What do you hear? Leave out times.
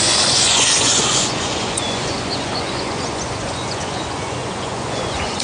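Outdoor lakeside ambience.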